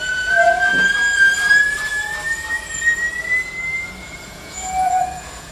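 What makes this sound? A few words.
cello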